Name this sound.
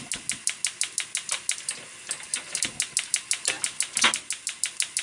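gas igniter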